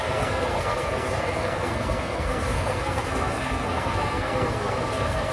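Steady running noise of an open-sided passenger cart driving along a paved road: an even low rumble with no breaks.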